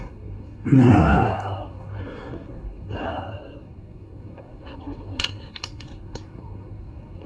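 A person exhaling heavily close to the microphone, one loud breath about a second in and two softer ones after it. A little past halfway comes a quick run of sharp clicks and taps from a hand handling the recording device.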